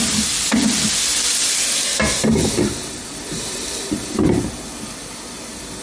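Green beans, onion and red pepper sizzling in a frying pan while a wooden spoon stirs them, with several sharp knocks and scrapes of the spoon against the pan. The sizzle drops quieter about two and a half seconds in.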